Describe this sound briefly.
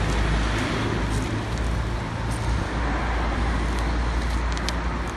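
Honda FG200 mini tiller's small 1.9 hp four-stroke engine running steadily with an even low hum.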